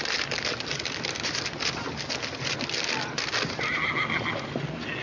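Horses' hooves clopping and stamping on hard ground, with a horse whinnying about three and a half seconds in.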